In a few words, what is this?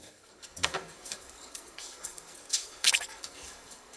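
dog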